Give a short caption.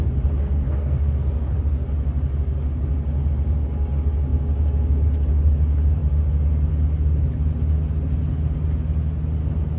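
Low, steady drone of a Scania K360 coach's 13-litre DC13 inline-six turbo-diesel under way, mixed with tyre and road rumble, heard from inside the driver's cab.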